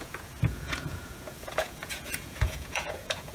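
Scattered light clicks and taps of a small plastic LED projector casing being handled and turned over by hand.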